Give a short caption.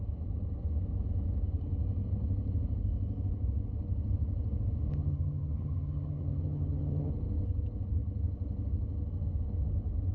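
Honda NC700's parallel-twin engine running at low speed as the bike is ridden slowly through tight turns, heard from a camera on the bike, with a steady low rumble.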